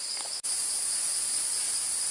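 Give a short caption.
Steady high-pitched drone of rainforest insects.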